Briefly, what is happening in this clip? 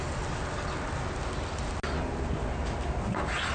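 Soaked chickpeas tipped from a glass bowl into a pot of broth.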